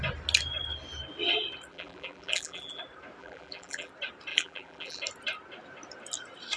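A person chewing food with the mouth close to the microphone: wet mouth clicks and lip smacks at an irregular pace. A low hum stops about a second in.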